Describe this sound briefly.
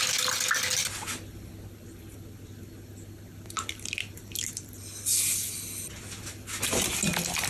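Eggs cracked into a glass mixing bowl: scattered sharp taps and cracks of shell, some in quick clusters.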